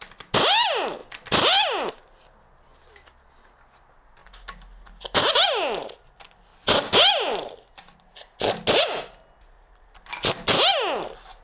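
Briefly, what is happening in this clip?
Handheld pneumatic tool running in about a dozen short bursts, each speeding up and winding down, as it spins out the valve-cover screws of a DW12 2.2 HDi diesel engine.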